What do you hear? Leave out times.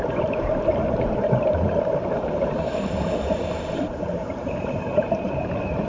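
Scuba diver breathing through a regulator, heard underwater.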